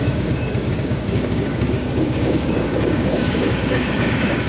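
Harley-Davidson V-twin motorcycle engines idling with a steady low rumble.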